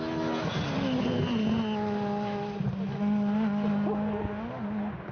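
Rally car passing at speed: a sudden rush of noise as it comes by, then its engine holding a steady high-revving note for several seconds. A thin high-pitched squeal rides over it for about a second near the start.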